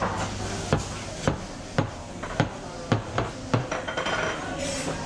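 Stainless steel milk pitcher of freshly steamed milk knocked down on the bench again and again, about eight sharp knocks roughly two a second, to burst the big bubbles and settle the foam before pouring. The knocks stop about three and a half seconds in.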